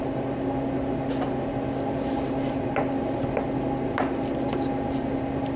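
Steady background hum with three small sharp clicks, about three, three and a half and four seconds in, the last the loudest, from gloved hands handling a stripped laptop power cable and its plug.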